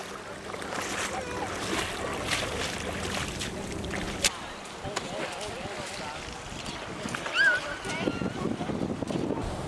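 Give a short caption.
Shallow water sloshing around a person wading, with wind on the microphone and faint voices of other swimmers.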